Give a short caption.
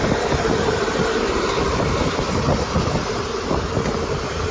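Steady, loud vehicle rumble and road noise, heard from inside a car's cabin beside a flatbed tow truck, with a steady hum running through it.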